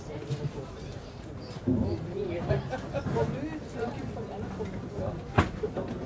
ZOOM H2 recorded with 4 mics to 2 channels